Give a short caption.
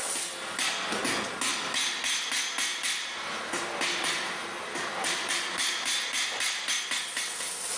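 Oxy-acetylene torch hissing steadily as it heats a wrought-iron collar band.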